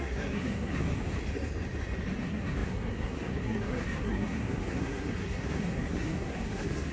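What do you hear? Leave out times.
Freight train passing close by.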